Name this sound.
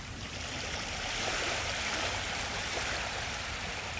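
ambient noise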